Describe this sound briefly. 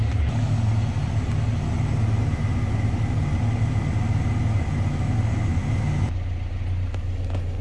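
John Deere 410K backhoe's diesel engine running, heard from inside the cab as a steady low hum.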